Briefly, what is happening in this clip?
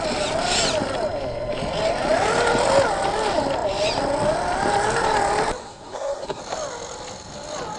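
Electric motor and gear whine of a Traxxas TRX-4 RC crawler, rising and falling in pitch as the throttle is worked, with small clicks of tyres and stones on rock.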